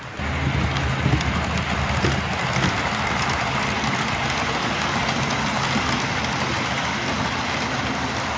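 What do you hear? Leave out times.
HO-scale model train running on the layout's track: a steady rolling rumble and hiss with fine clicking.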